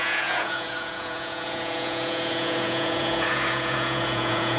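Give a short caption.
Metal-spinning lathe running, with the forming roller rubbing against the spinning sheet-metal bell: a steady machine hum with several steady tones under a scraping rub.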